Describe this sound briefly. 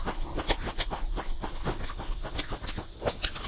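Close-miked crunching and chewing of crisp potato chips: a fast, uneven run of sharp crackles, easing off briefly a few times between bites.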